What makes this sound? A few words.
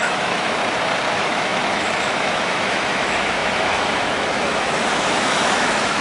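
traffic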